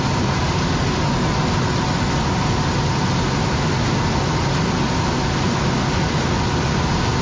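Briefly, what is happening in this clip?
Combine harvester at work in standing corn: a steady, unbroken running of heavy diesel engine and threshing machinery, with a faint even whine above it.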